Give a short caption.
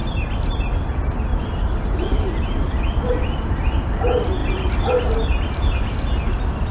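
Outdoor ambience of birds chirping over a steady low rumble.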